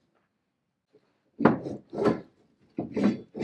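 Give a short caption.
Rusty steel chain of a large chain pipe wrench being worked off its toothed jaws and dragged on a wooden workbench. A couple of clicks come first.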